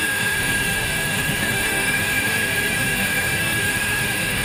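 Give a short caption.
UH-60 Black Hawk helicopter's twin turbine engines and rotors, first heard inside the cabin with the door open.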